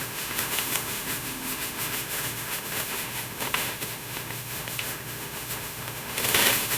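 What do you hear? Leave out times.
Roma granular laundry detergent powder sprinkled onto a wet car sponge in a sudsy sink: a faint, dense crackle of grains landing.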